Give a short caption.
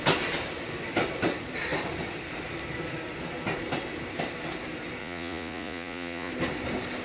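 Kotoden 1080 series (ex-Keikyu 1000 series) electric train running.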